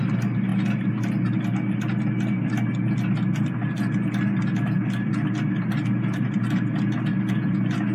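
Several nickel-plated Westclox wind-up alarm clocks ticking at once, their ticks overlapping into many fast, uneven clicks, over a steady low hum.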